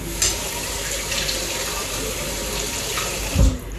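Kitchen tap running steadily into a pan, filling it with hot water to heat sausages. There is a sharp knock just after the water starts and a dull thump near the end.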